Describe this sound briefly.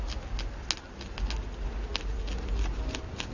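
Screwdriver tip being pressed and worked into a styrofoam wing, giving a run of small crisp clicks and crackles.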